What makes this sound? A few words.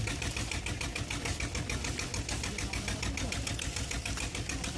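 engine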